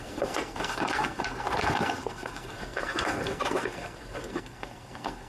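A retort pouch of cooked rice crinkling and rustling as hands squeeze and shake the rice out into a paperboard tray, with irregular sharp crackles of the pouch material.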